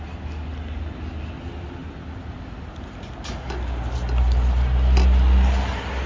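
A road vehicle passing close by: engine and road noise build to a peak about four to five seconds in and die away, over a steady low rumble.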